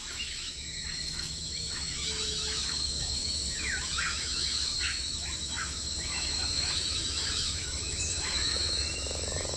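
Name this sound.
birds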